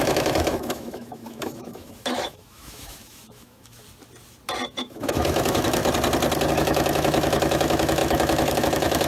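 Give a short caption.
Janome Memory Craft 9450 sewing machine with its walking foot stitching through a quilt in three runs.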